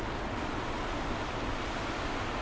Soundscapes > Urban
WATRFoun Large fountain out in the town bay, heard from Stakholmen island, Karlskrona, Sweden
Recorded 15:12 10/05/25 A large fountain placed in the middle of the bay. Since it’s a bit away from land there’s not many other sounds than the water flowing, maybe some faint town ambience and people. Zoom H5 recorder, track length cut otherwise unedited.
Ambience, Bay, Daytime, Field-Recording, Flow, Fountain, Karlskrona, Large, Sweden, Town, Water